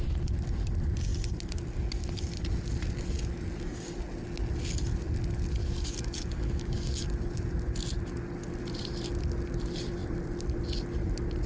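A knife scraping and whittling along a wooden stick in short, repeated strokes, with a campfire crackling close by. A low rumble of wind on the microphone runs underneath.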